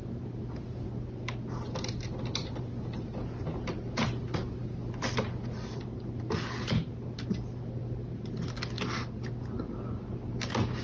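A kitten's paws knocking against a computer keyboard and monitor: scattered light clicks and taps, with three louder ones spread through, over a faint steady hum.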